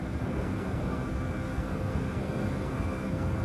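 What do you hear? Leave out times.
Hero Splendor Plus BS6's single-cylinder four-stroke engine held flat out at a steady high pitch during a top-speed run of about 90 km/h with a pillion aboard, under heavy wind rush on the microphone.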